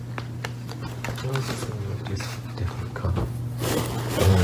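Clothes and a shopping bag being handled: crinkly rustling and small clicks, with a louder rustle near the end. A steady low electrical hum runs underneath.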